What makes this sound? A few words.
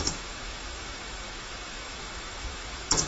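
computer mouse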